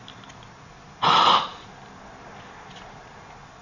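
A single short, breathy exhale or inhale about a second in, lasting about half a second; the rest is near-silent room tone.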